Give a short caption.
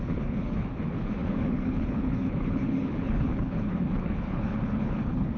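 Steady rushing noise of a bicycle in motion: wind on the handlebar camera's microphone and the tyres rolling on a concrete floor, even and unbroken.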